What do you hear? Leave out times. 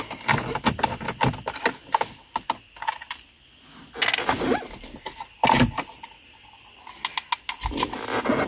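A hand nut driver turning out the small 7 mm bolts that hold a plastic dash storage pocket, with scattered clicks, small rattles and scrapes of the tool, bolts and plastic trim.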